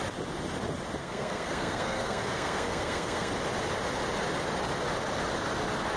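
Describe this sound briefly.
Steady roar of Iguaçu Falls, heavy water pouring over the cliffs and churning in the river below, with wind noise on the microphone.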